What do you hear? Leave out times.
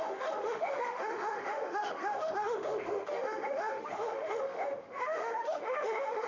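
Many shelter dogs in their kennel pens barking and yelping at once, a loud, continuous din of overlapping calls.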